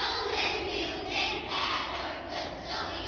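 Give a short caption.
A large group of children singing loudly together, close to shouting.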